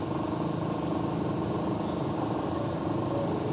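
Steady low hum of an engine running, with no distinct events.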